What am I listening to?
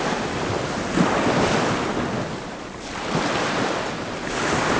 Soundscapes > Nature
Sea waves - Beach
Sea waves crashing on the shore. Recorded with a Zoom H1essential
shore, coast, beach, waves, sea, ocean, seaside